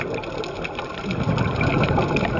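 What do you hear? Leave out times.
A scuba diver breathing through a regulator, heard underwater.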